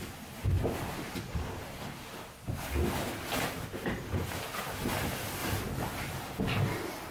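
A heavy canvas coat rustling as it is pulled on and its hood drawn up, with footsteps and several dull thumps over a steady hiss of room noise.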